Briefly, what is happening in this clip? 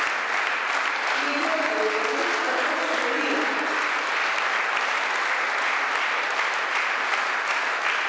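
Audience applauding.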